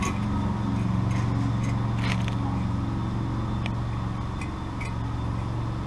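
Steady low engine hum, with a few short light clicks on top.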